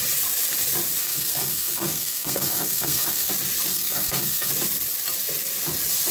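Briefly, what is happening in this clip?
Diced potato and onion sizzling in oil in a stainless steel pot, a steady high hiss.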